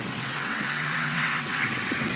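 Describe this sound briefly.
Align T-Rex 500 electric RC helicopter in flight: a continuous rotor and motor whine that shifts and glides in pitch as it manoeuvres, over an uneven low rumble.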